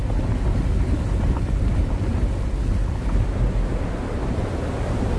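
Rain-swollen mountain stream rushing over rocks in white-water rapids: a steady, unbroken rush of churning water.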